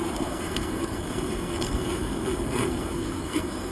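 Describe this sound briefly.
Road traffic on a multi-lane street: a steady rumble of passing cars.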